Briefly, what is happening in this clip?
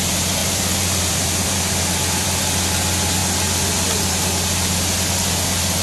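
Engine running steadily under a constant hiss.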